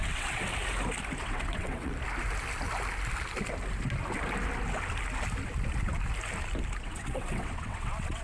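Seawater sloshing and slapping against the hull of a small boat, over a steady low rumble of wind on the microphone, with a sharp knock right at the start and another about three and a half seconds in.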